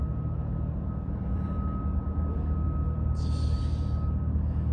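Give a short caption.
Steady low engine hum with a repeating high-pitched beep over it, like a reversing alarm.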